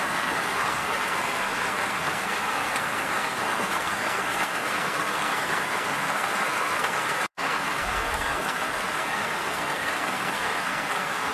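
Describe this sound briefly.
Steady rain falling, an even hiss of drops.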